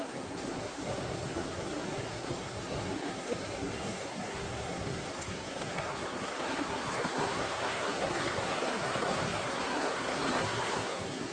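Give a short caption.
Octopus skewers grilling over charcoal embers, hissing steadily.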